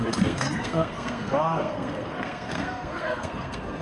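Voices in a large, echoing sports hall, one rising and falling call standing out near the middle. Sharp knocks and taps come from fencers' feet on the piste, mostly in the first second.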